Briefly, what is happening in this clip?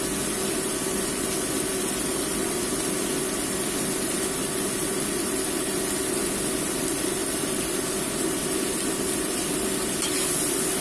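Fish-head pieces, long beans and tomato with laksa paste sizzling in a non-stick wok while a metal spatula stirs them, with a few sharp scrapes and taps of the spatula against the pan. A steady low hum runs underneath.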